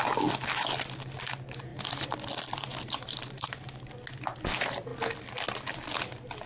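Foil hockey card pack wrappers crinkling and tearing as they are opened by hand, a dense run of crackles that is loudest at the start, with one sharp click about two-thirds of the way through.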